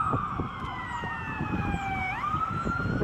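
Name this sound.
fire truck siren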